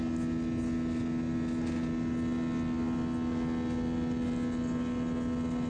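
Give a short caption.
Airbus A320 cabin noise while climbing after takeoff: the twin jet engines' steady low hum, with a constant deep tone over an even rush of air.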